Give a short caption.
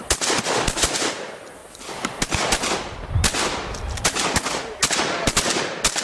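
Shotguns from several shooters firing in a rapid, irregular volley at driven pheasants.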